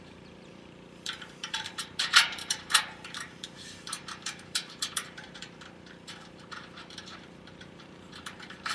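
Bolts being fitted by hand into an aluminum dock frame's support bracket: sharp metal clicks and clinks starting about a second in, loudest soon after, with more near the end. A steady low hum runs underneath.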